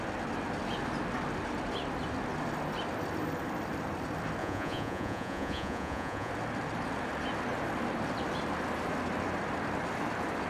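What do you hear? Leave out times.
Steady background rumble of road traffic, with a few faint, short, high chirps scattered through it.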